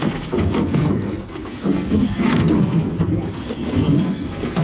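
Sounds of a small boat drifting on the sea: water against the hull and wind on the microphone, with scattered light knocks.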